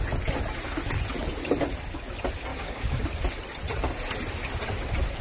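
Water lapping and slapping against the hull of a small fishing boat, with short irregular splashes over a low wind rumble on the microphone.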